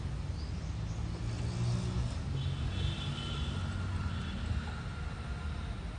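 A steady low rumble, with faint high thin tones for about two seconds starting about two seconds in.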